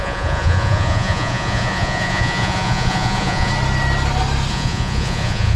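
Sixth-generation Ford Bronco's engine running at low revs as the truck crawls through a rut over rock ledges. It is a steady low drone that steps up a little about a second in, with a faint high whine above it.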